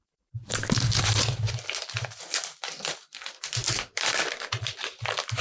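Clear plastic bag of soy wax melt brittle crinkling and crackling as it is handled and opened, in irregular bursts starting about half a second in and stopping shortly before the end.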